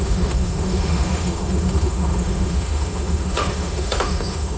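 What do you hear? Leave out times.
Steady low rumble of a road bicycle rolling slowly uphill on asphalt, heard through the rider's action camera.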